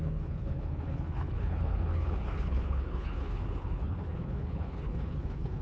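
Steady low rumble of an idling engine with a constant low hum.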